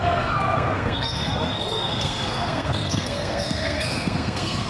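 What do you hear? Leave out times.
Basketball game sound in a large gym: a ball dribbling on a hardwood court under the indistinct voices of players and spectators, with brief high squeaks now and then.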